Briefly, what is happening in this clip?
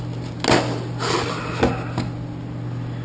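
GoPro Hero 5 Black retail box being handled and opened: scattered clicks, knocks and crackles of the clear plastic case and cardboard packaging, with a few sharper snaps.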